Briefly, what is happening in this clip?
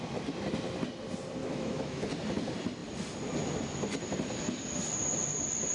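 TGV high-speed train pulling out slowly close by: wheels rolling and clacking over points and rail joints.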